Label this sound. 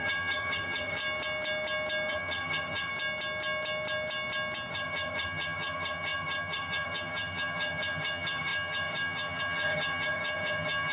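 crossing bell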